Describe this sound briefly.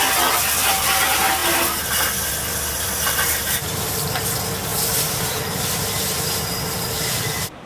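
Water spraying from a hose nozzle into the stainless-steel vats of commercial deep fryers as they are rinsed out.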